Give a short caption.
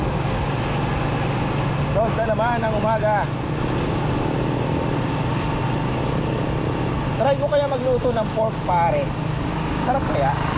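Small motorcycle's engine running at a steady cruise while riding along a road, with wind and road noise.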